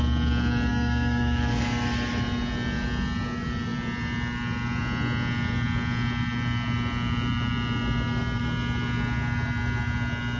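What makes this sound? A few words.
electrical hum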